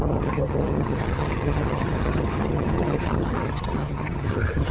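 Wind buffeting an action camera's microphone: a steady low rumbling noise, with a few light clicks.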